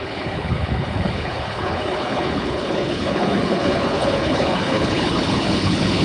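Northern diesel multiple unit approaching and running past along the platform, its engine and wheel rumble growing steadily louder as it nears.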